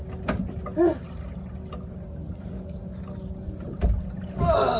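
Steady low rumble of a fishing boat sitting on the water, with a soft thump about four seconds in. Short vocal sounds come about a second in and again near the end.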